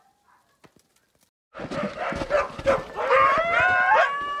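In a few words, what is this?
dog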